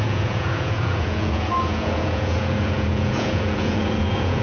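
OTIS hydraulic lift running, with a steady low hum as the car comes up to its floor, a short beep about two seconds in and a click a little later.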